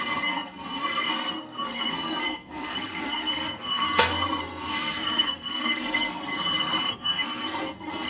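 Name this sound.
sandpaper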